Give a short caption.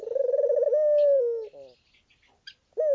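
Ringneck dove cooing close by.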